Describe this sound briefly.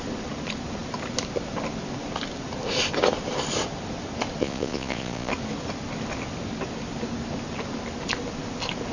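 A person eating soft milkfish fat with her fingers: chewing.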